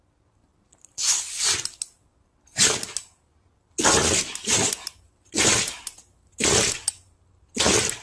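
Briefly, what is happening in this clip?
A dog sneezing again and again.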